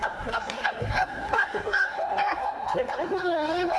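People laughing loudly and at length, with high, squeaky, honking laughter.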